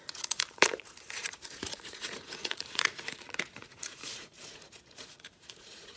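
Clear plastic incense packet crinkling and crackling in the hands as it is opened, in a rapid irregular series of small crackles, with another flurry near the end.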